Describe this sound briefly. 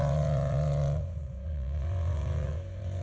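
Polaris RZR Pro XP side-by-side's 925 cc twin-cylinder engine breathing through an EVO Captain's Choice exhaust.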